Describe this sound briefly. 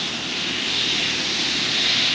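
City street ambience.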